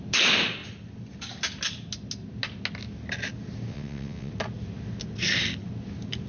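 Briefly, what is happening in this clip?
Four rifle shots fired at a paper fly target.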